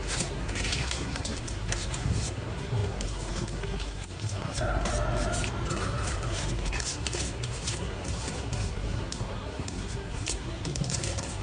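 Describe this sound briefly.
A sheet of paper being folded and creased by hand: faint, irregular, crisp crackles and rustles.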